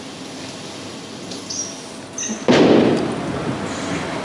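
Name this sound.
bowling ball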